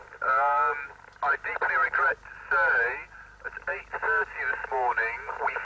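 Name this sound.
radio voice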